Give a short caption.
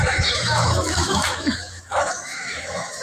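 Busy street ambience.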